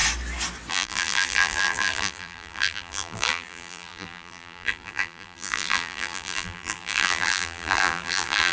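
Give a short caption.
A screwdriver scraping and clicking against the small metal terminal screws of an old heater's switch block, in irregular runs of short scratches and ticks with brief pauses.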